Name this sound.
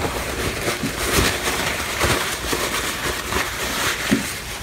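paper rustling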